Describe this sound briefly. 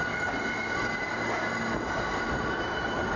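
R160-series New York City subway train running past at close range along the platform, its steel wheels squealing steadily on the rails over the rumble of the cars.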